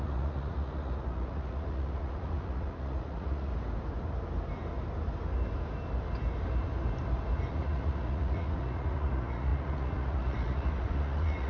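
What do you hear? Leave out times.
Union Pacific diesel-electric locomotives leading a freight train, approaching from a distance.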